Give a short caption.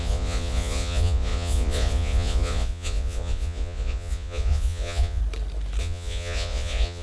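Wire whisk beating batter in a glass mixing bowl.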